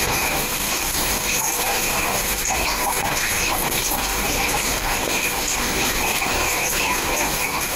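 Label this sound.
room tone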